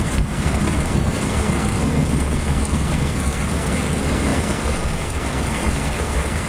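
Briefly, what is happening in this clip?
Heavy rain pouring down.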